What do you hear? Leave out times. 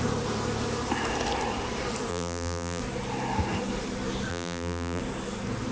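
Many honeybees buzzing together in a steady hum, a colony stirred up as its cluster is scooped up and tipped into a new hive box. A single light knock comes a little past the midpoint.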